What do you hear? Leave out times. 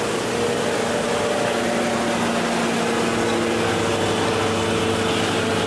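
Light single-engine propeller aircraft flying low overhead, its engine and propeller making a steady drone that grows louder as it comes closer.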